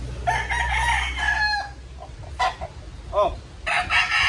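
Gamecocks crowing: one long crow about half a second in, a couple of short calls, then a second long crow starting near the end.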